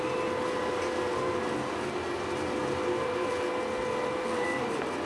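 MendelMax 3D printer running a print slowed to 30% speed. Its stepper motors give a steady whine, with higher overtones, over a steady hiss.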